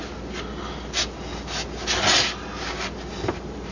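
Hands pressing and stretching pizza dough on a wooden cutting board: soft scuffs and light knocks, with one longer rubbing sound a little past halfway.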